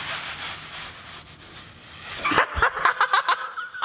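Rustling of a clip-on lapel microphone against a puppet's fur and clothes as the puppet sinks out of sight. About two and a half seconds in, a quick run of short, high-pitched vocal squeaks from the puppeteer as the puppet comes back up.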